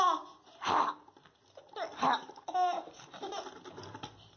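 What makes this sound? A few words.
child laughter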